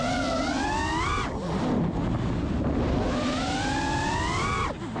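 FPV racing drone's motors whining, the pitch rising and falling with the throttle, over wind rush. The whine drops off sharply about one and a half seconds in and again near the end as the throttle is cut, then climbs back.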